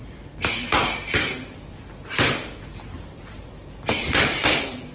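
Punches smacking into boxing focus mitts in quick combinations, about eight sharp hits in clusters of one to three.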